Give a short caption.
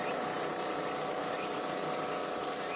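Steady, high-pitched chorus of insects, one continuous shrill drone that holds unbroken throughout.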